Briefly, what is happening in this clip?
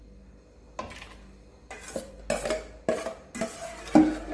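Metal ladle clinking and scraping against an aluminium stockpot and a steel bowl as pork slices are stirred into water and scooped in, in irregular bursts of clatter.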